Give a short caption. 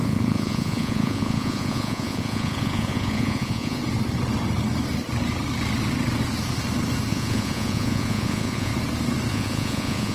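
Eurocopter EC135 air ambulance helicopter running on its helipad with its twin turbine engines and rotor turning.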